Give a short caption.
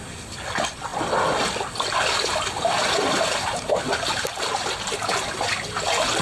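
A white tiger splashing in a pool of water.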